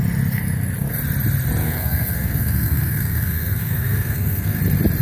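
Aerosol can of injector cleaner hissing steadily while its nozzle is held down, pushing cleaner through a hose into the fuel rail's Schrader valve to pressurise the rail. A low steady rumble runs underneath.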